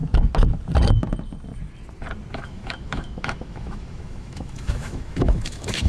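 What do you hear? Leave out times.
Metal dinghy oars being fitted onto the plastic oarlocks and clip holders of an inflatable dinghy: irregular clicks and clinks with a few dull knocks.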